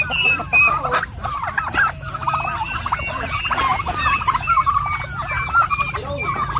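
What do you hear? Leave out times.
A flock of domestic turkeys, with chickens mixed in, calling nonstop: many short calls overlapping one another.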